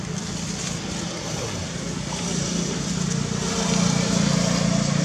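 Steady low engine hum from a motor vehicle running nearby, growing louder about halfway through, over a background hiss.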